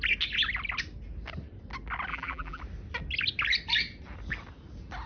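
Pet budgerigars chirping and chattering in three quick warbling bursts, the loudest right at the start.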